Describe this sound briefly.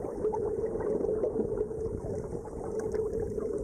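Muffled underwater ambience picked up by a submerged camera.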